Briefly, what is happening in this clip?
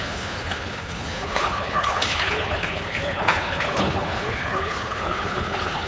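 Sounds of a youth ice hockey game in an indoor rink: indistinct shouting from players and spectators, with scattered sharp knocks of pucks and sticks against the ice and boards.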